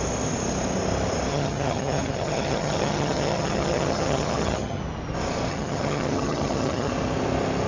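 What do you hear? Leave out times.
Construction machinery running at a building renovation: a steady mechanical noise with a high whine that cuts out briefly a couple of times.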